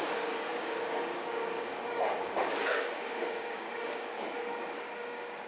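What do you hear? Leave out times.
Ohmi Railway 100 series two-car electric train pulling out and passing close by: its wheels knock over rail joints under a steady hum.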